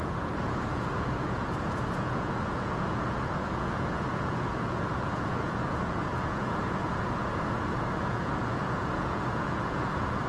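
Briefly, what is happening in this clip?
Steady cabin noise inside an Embraer ERJ-145 regional jet, the hum and rush of its rear-mounted Rolls-Royce AE 3007 turbofans and airflow.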